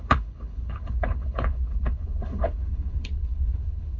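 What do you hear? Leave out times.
Scattered small metallic clicks and light taps of a brass padlock core's parts and a small screwdriver being handled as tiny set screws are fitted to secure the core's linkage.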